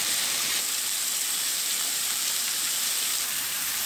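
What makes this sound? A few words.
frying meat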